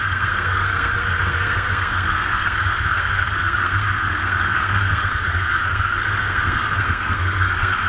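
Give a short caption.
Sport motorcycle riding fast, heard from the bike itself: a steady rush of wind and road noise.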